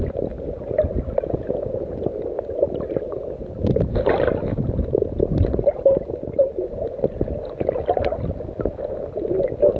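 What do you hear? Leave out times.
Muffled sloshing and rumbling of seawater heard through a phone held underwater, swelling and fading irregularly, with scattered small knocks.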